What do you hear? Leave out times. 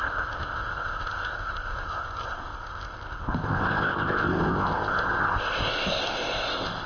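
Scuba diver breathing through a regulator, muffled by the underwater camera housing.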